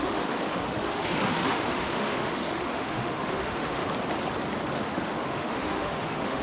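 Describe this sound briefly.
Steady rushing of a fast, shallow mountain river pouring over rocks.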